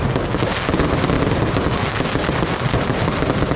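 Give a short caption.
Fireworks finale barrage.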